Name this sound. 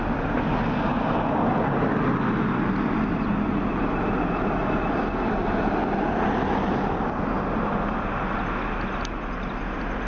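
diesel locomotive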